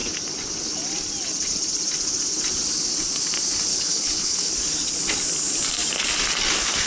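Insects chirring steadily, over the low rumble and rattle of a bicycle and its wire basket rolling over a concrete path, with scattered clicks and knocks from the bike growing more frequent in the second half.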